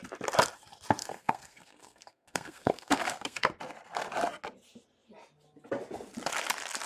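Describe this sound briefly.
Plastic and foil trading-card pack wrappers crinkling and tearing as packs of football cards are opened by hand. It comes in repeated short rustles.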